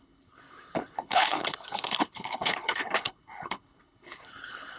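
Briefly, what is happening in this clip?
Stiff plastic blister packaging being pried and torn open by hand.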